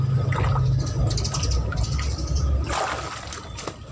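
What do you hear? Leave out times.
A hooked fish thrashing and splashing at the surface of a pond as it is pulled in to the bank.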